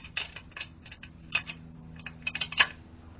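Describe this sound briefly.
Ratchet socket wrench clicking in short bursts, with metal-on-metal clinks, as a bolt on a small single-cylinder engine is worked loose.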